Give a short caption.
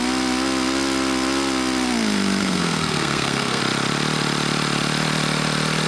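OS FS-48 Surpass four-stroke glow engine swinging a 12x6 propeller, running at high speed.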